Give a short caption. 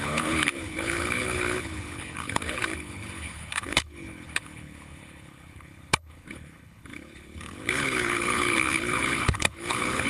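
Honda CRF230 dirt bike's four-stroke single-cylinder engine under way.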